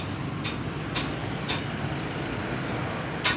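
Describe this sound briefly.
Steady traffic and workshop background noise, with several sharp clicks.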